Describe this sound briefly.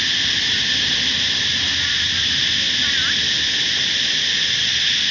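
Steady, high-pitched insect chorus, unbroken throughout.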